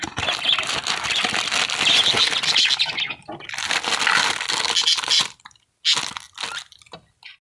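Clear plastic wrapping crinkling as it is handled and squeezed: dense crackling for about five and a half seconds, then a few short crinkles.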